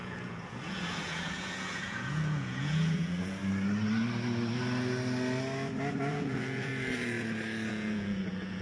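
Off-road race vehicle's engine revving hard. Its pitch climbs about one and a half seconds in, holds high, then drops and wavers in quick throttle blips near the end.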